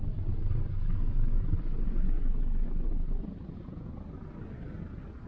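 Wind buffeting the microphone: a loud, low, uneven rumble that eases off about three seconds in.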